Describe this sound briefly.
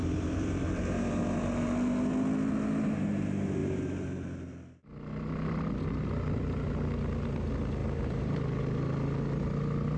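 KTM 790 Duke parallel-twin engine running through an aftermarket Akrapovic muffler taken from a Yamaha R6, ridden on the road. The revs climb and drop in steps through gear changes.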